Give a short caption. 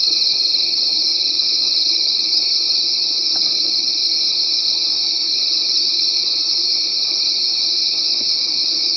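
Chorus of night insects such as crickets, a steady high-pitched trilling without pause.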